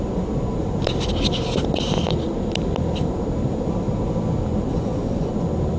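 Steady low cabin hum inside a stopped vehicle, with a short run of sharp clicks and taps about a second in, the first the loudest.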